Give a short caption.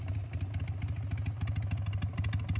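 Carbureted, air-cooled OHV V-twin of a 2002 Harley-Davidson Sportster 883 (rigid-mount XLH883) with a dry exhaust note. It is revved with a run of throttle blips.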